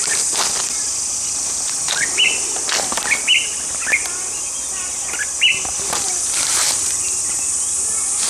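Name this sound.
insects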